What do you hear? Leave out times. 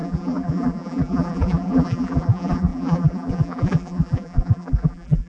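Mountain bike ridden over a rough dirt trail, heard through a handlebar-mounted camera.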